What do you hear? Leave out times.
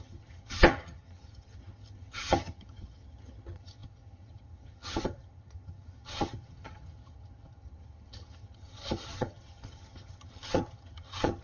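Cutco kitchen knife cutting apple on a wooden cutting board.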